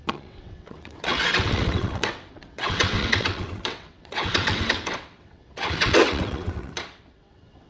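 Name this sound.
scooter engine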